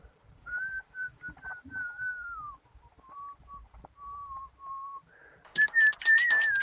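A person whistling a wavering tune in short phrases. Near the end, a quick run of sharp clicks and clatter, the loudest part, comes in under the whistling.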